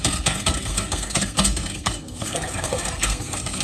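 Wire whisk beating a thin liquid sauce in a stainless steel mixing bowl: a fast, uneven run of clicks and scrapes of wire on metal.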